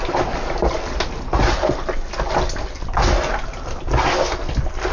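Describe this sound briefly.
A hand kneading and rubbing raw chicken pieces coated in wet jerk marinade in a plastic bowl: irregular wet squishes and slaps.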